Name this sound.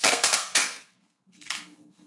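hand tools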